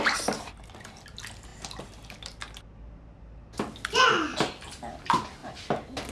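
Small children's hands mixing and squishing powder paint and water into a thick wet paste in a tray, a wet, messy mixing sound, with young children's voices over it.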